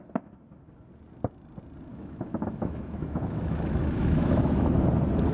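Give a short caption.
Aerial firework shells bursting.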